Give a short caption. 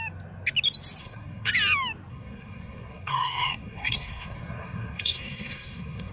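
Infant macaque crying.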